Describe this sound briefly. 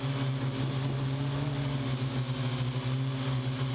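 Parrot AR.Drone quadcopter's four electric motors and propellers heard up close from the onboard camera, a steady loud hum whose pitch wavers slightly as the drone flies.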